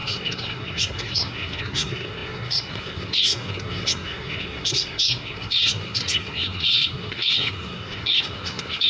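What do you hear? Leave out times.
A flock of budgerigars chattering.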